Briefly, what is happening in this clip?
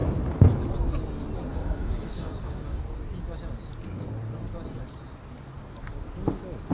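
Aerial firework shells bursting at a distance.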